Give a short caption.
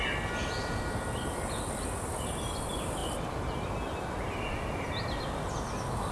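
Small songbirds chirping and singing in short, scattered phrases and trills.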